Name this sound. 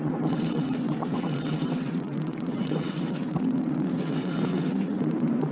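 insects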